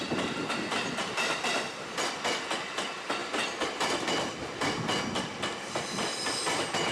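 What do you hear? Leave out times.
JR East E257 series 5000-subseries electric train passing close by, its wheels clicking rapidly over the rail joints with brief high squeals now and then.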